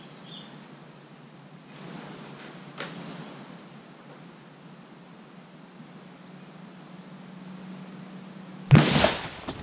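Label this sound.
rifle shot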